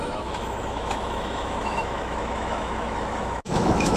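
Fire engine's engine and road noise heard from inside the cab while driving, a steady even rumble, broken by a sudden brief dropout a little past three and a half seconds in.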